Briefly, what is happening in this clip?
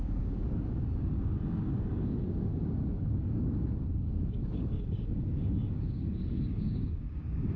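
Steady, loud rumble of a scooter ride through traffic: the Kymco scooter's engine and road noise heard from the rider's helmet.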